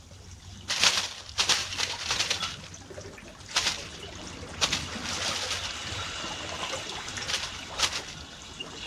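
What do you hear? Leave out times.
Small waves lapping and trickling against shoreline rocks.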